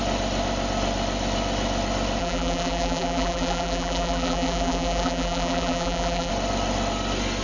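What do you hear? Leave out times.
Caterpillar diesel engine idling steadily, heard up close in its engine bay. It puts out heavy exhaust smoke, which the owner puts down to a faulty fuel injector.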